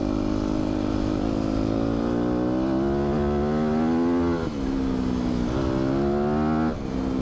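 Enduro motorcycle engine pulling under throttle. Its pitch climbs steadily, drops sharply about four and a half seconds in, climbs again, and drops once more near the end.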